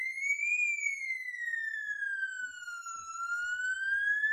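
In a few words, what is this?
fire alarm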